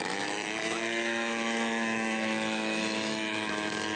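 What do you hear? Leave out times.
Engine and propeller of a Mamba 120 radio-controlled biplane with a GP-123 engine, flying overhead.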